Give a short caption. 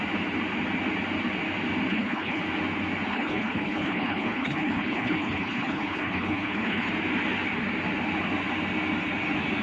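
Tata Hitachi EX210LC crawler excavator's diesel engine and hydraulics running loudly and steadily.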